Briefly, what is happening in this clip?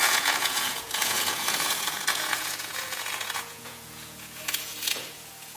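Masking tape being peeled off the edge of a painted canvas.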